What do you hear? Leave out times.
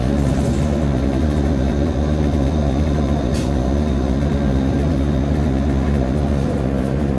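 Nova Bus LFS city bus under way.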